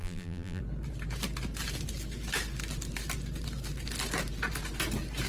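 Plastic mailer bag crinkling and being picked at by hands, with a sharp click about two seconds in, over a low steady hum.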